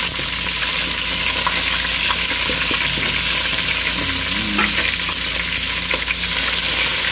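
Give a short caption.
Lamb pieces sizzling steadily as they fry in hot oil in an aluminium pot. A wooden spatula stirs them, scraping and tapping against the pot now and then.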